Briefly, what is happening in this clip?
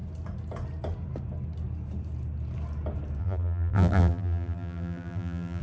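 Pisto vegetable stew simmering wetly in a stainless steel pot, with scattered small pops and squelches as a wooden spoon stirs through the vegetables.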